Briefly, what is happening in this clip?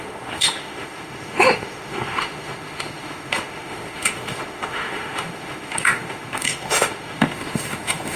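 Close-up eating sounds of pulao rice and spicy chicken curry eaten by hand: chewing and mouth smacks, with fingers mixing rice on the plate. A steady run of small clicks and smacks.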